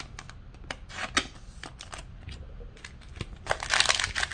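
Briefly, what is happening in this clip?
Pokémon trading cards and a foil booster pack being handled.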